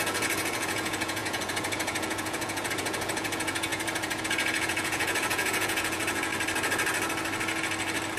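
Small milling machine running with a boring head that is taking a light spring pass down a bore, the quill fed slowly by hand: a steady mechanical hum with a fast, even ticking, a little louder from about four and a half seconds in.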